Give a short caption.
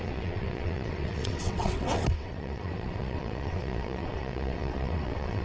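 Steady low background rumble.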